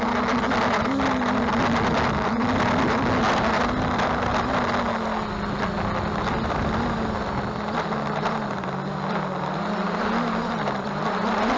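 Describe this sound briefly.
Multirotor drone's 2212 920KV brushless motors and 9-inch propellers running in flight: a loud, steady hum whose pitch wanders up and down as the motors speed up and slow down, over a rushing noise of propeller wash and wind on the onboard microphone.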